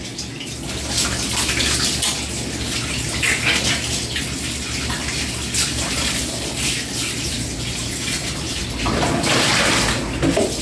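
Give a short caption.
Hands being washed under a running tap at a sink: water running and splashing.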